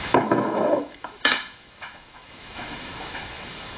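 A metal spoon clinks sharply against the glass blender jar a third of a second in, with light rattling after it, then a second sharp clink about a second later, likely the spoon being set down.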